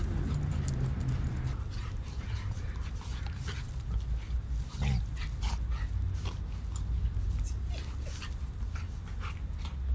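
Shiba inu puppy and a larger dog play-wrestling: a rapid, irregular run of short sharp clicks and snaps from mouthing jaws and scuffling bodies, over a low rumble.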